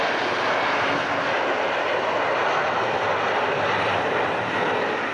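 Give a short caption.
Twin-turbofan jet airliner (Embraer 195, GE CF34-10E engines) at takeoff thrust during its takeoff roll and lift-off.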